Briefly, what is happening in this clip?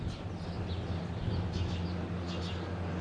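Small birds chirping in quick, irregular calls over a steady low hum.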